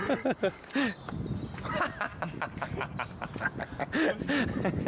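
Laughter: a few pitched sounds in the first second, then a run of short, rapid bursts, loudest about four seconds in.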